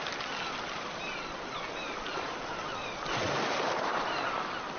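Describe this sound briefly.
Sea waves washing in.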